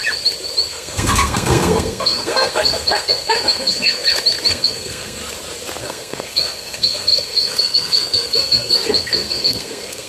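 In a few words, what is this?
animal call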